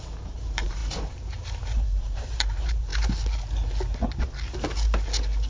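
Footsteps climbing carpeted stairs: scattered soft knocks and clicks of feet and hands on the treads, over a steady low rumble.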